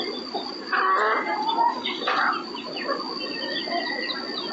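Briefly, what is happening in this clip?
A flock of chickens clucking softly as they feed.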